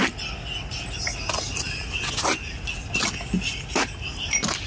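Scattered sharp clicks and light metallic clinks, about eight in five seconds, as steel engine main bearing shells are handled. Faint high chirping runs behind them.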